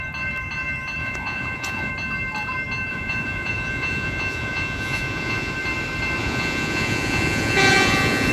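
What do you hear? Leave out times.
Railway level crossing warning bells ringing steadily while the boom gates lower.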